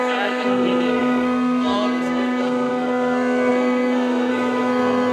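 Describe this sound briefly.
Chiller plant machinery, chillers and water pumps, running together with a loud, steady hum.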